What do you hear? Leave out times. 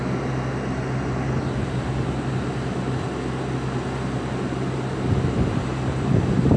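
Centrifugal exhaust fan of a stenter-exhaust electrostatic precipitator running with a steady low hum.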